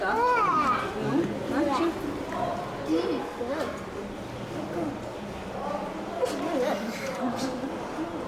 Inside a pig shed on a local farm yard. A pig peeing, a water bucket, pig mouth sounds and some talking visitors.
Hupperdange, Bauernhof, Schweinestall
In einem Schweinestall auf einem regionalen Bauernhof. Ein Schwein lässt Wasser, ein Wasserkübel, Geräusche vom Schweinemaul und einige sprechende Besucher. Aufgenommen von Pierre Obertin während eines Stadtfestes im Juni 2011.
Hupperdange, ferme, porcherie
Dans la porcherie d’une ferme de la région. Un cochon urine, un seau d’eau, le bruit de la gueule du cochon et la discussion de quelques visiteurs.
Enregistré par Pierre Obertin en mai 2011 au cours d’une fête en ville en juin 2011.
Project - Klangraum Our - topographic field recordings, sound objects and social ambiences